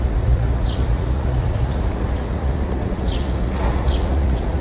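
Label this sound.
birds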